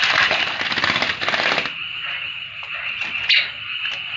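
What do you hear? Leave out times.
A small black bird bathing in a plastic basin of water, splashing and fluttering its wings.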